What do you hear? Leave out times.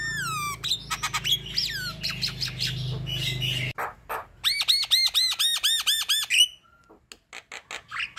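Javan myna singing hard: rapid runs of harsh, chattering squawks mixed with whistled notes that rise and fall, broken by brief pauses.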